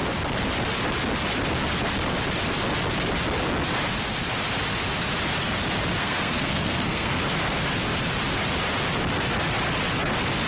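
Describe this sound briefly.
Steady rushing wind and road noise from a vehicle travelling at speed, loud on a phone's microphone.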